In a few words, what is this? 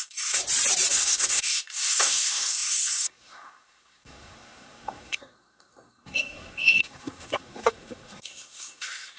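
spray gun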